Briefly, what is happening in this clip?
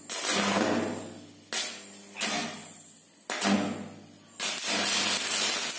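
Electric arc welding with a welding rod held in pliers, powered straight from the mains through a salt-water tank that limits the current.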